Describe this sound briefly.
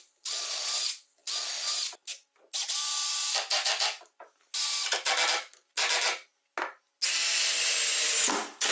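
Cordless drill/driver running in about ten short runs, stopping and starting, as it drills and drives screws into a plywood frame.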